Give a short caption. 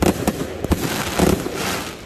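Fireworks firing in quick succession: shots and aerial bursts with crackling stars, going almost without a break and dipping briefly a few times.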